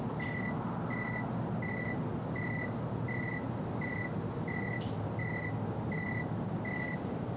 Sound effects > Animals
Crickets 2 Davis 08112025
Crickets while plane flies overhead.
prop, Crickets